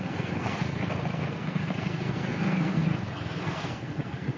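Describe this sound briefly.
Riding a motorcycle in traffic.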